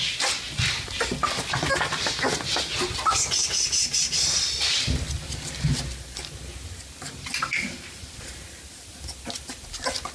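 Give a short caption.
Month-old miniature bull terrier puppies giving many short, faint squeaks and whimpers, mixed with light scratching and rustling of small claws on bedding and paper.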